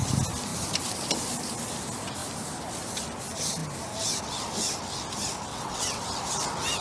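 Carbon fishing pole rubbing and sliding as it is shipped back while a fish is on, making repeated scraping swishes. A few sharp clicks come in the first second or so.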